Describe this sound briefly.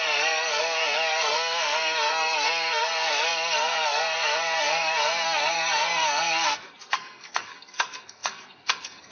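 BigDog quadruped robot's small two-stroke engine buzzing loudly, its pitch wobbling rhythmically with the gait.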